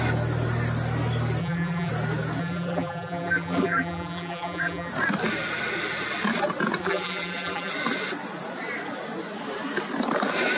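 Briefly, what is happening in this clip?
Insects buzzing steadily at a high pitch.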